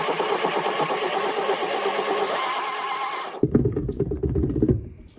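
Blendtec countertop blender running at speed, puréeing soaked dried chilies, broth and tomatoes into a sauce: a loud, steady motor-and-blade noise that cuts off abruptly about three and a half seconds in. Lower knocks and rattles follow as the lid is lifted off the jar.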